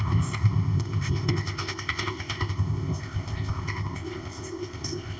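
Inside a 2014 New Flyer XN40 city bus under way: its Cummins Westport ISL G natural-gas engine and drivetrain give a steady low drone, with scattered light clicks and rattles on top.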